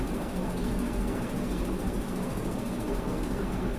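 Computer mouse scroll wheel ticking as a web page is scrolled, over a steady low hum of room noise.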